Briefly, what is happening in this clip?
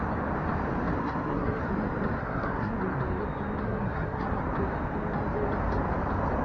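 Electric scooter riding along city pavement.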